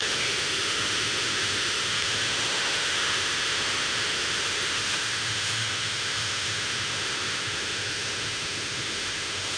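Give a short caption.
Steady outdoor background ambience, an even hiss.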